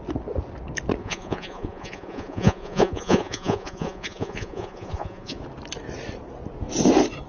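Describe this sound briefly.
Close-miked eating of sauced noodles and dumplings: steady wet chewing and mouth clicks, broken by a few loud noodle slurps.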